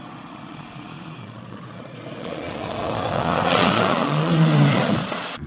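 ATV engine growing louder as the quad drives through a shallow creek, its pitch rising then falling about three and a half to four and a half seconds in, over the hiss of spraying water. Near the end the sound cuts abruptly to a different, choppier engine and wind noise.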